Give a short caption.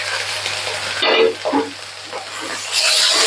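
Chopped onions and green chillies sizzling in hot mustard oil in a metal kadhai, stirred with a metal spatula that scrapes against the pan.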